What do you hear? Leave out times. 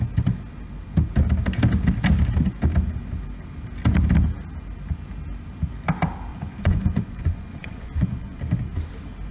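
Typing on a computer keyboard: key clicks coming in short bursts.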